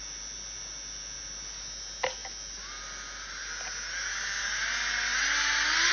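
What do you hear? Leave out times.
Charites portable rechargeable electric nail drill running as its speed is stepped up. After two clicks and a faint start.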